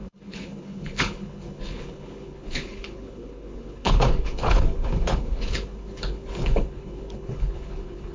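Scattered short knocks and bumps, with a cluster of louder thumps about three and a half to four and a half seconds in, like a door or wooden fittings being handled.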